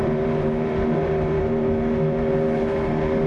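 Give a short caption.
Outboard motor running steadily at cruising speed.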